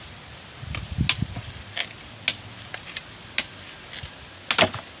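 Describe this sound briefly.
Kitchen knife chopping into a raw bamboo shoot.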